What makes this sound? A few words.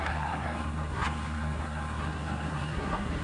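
diesel train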